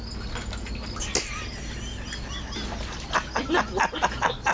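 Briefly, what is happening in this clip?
A Bernese mountain dog splashing in the water of a plastic kiddie pool.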